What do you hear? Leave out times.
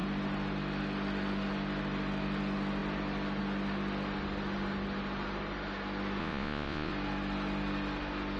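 Haiqi sawdust-fired biomass burner running: a steady mechanical drone of its blower and fire, with a low hum underneath.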